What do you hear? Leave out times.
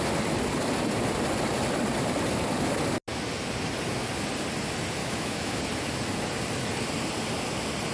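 Waterfall and the stream below it rushing steadily over rocks.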